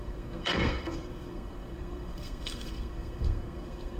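A santoku knife slices kernels off a fresh corn cob against a wooden cutting board. One sharp cut comes about a second in, then a few faint scrapes of the blade.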